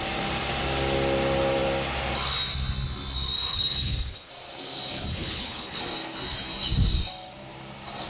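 Conventional aluminium-cutting table saw: the circular blade hums at speed, then a loud high-pitched screech for about five seconds as it is pulled up through an aluminium extrusion. The screech drops away about three-quarters of the way in as the cut ends.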